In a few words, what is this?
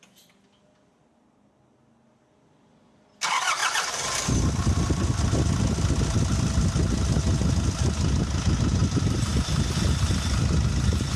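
truck engine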